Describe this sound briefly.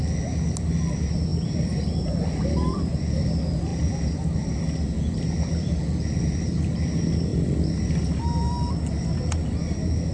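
Outdoor ambience.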